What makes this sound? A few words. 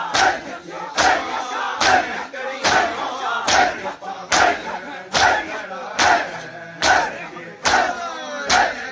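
chest beating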